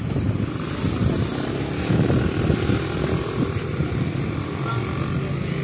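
Street traffic: motor vehicle engines running with a steady low rumble.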